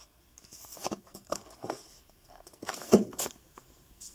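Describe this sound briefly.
Cardboard perfume box and its inner packaging being handled and opened: scattered scrapes and taps.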